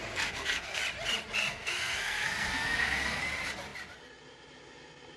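Electric motor and gears of a remote-controlled toy dump truck whining as it drives across a hardwood floor carrying a cat, the pitch dipping and rising with speed, with a quick run of clicks and rattles about half a second in. The whine stops about three and a half seconds in, leaving a faint hiss.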